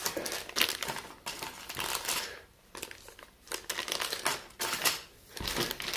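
Clear plastic bags of dice crinkling as they are lifted and handled, in irregular spells with short pauses between them.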